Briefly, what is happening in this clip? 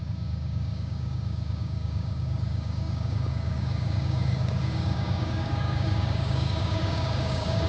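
CSX diesel locomotive leading a freight train on approach, its engine rumble growing steadily louder as it draws near and reaches the listener.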